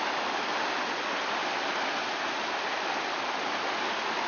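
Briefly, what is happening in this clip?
A mountain stream rushing over rocks: a steady, unbroken rush of white water.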